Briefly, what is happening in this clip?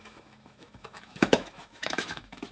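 Handling of a cardboard mug box and a mug wrapped in paper being pulled out of it: irregular rustling and crinkling of paper with short taps and scrapes of cardboard.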